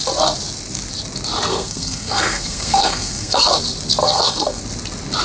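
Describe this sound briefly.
Raw rice and garlic sizzling in hot oil in a pan, stirred with irregular scraping strokes against the pan as the rice is toasted before any liquid goes in.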